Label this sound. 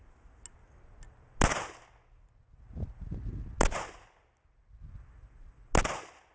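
pistol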